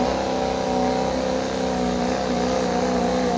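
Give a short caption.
Turbocharged diesel pickup truck engine pulling hard under load, held at steady high revs.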